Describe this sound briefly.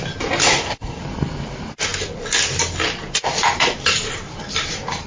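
Noisy eating from a porcelain bowl: a string of irregular slurps and mouthfuls, with chopsticks clinking against the bowl. Several brief, abrupt dropouts break the sound.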